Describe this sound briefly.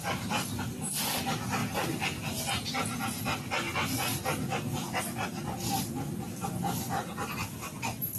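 A dog panting steadily and rapidly, faint but continuous.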